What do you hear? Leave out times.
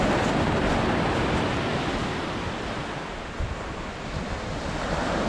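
Surf breaking and washing up a pebble beach, swelling and ebbing, with wind buffeting the microphone.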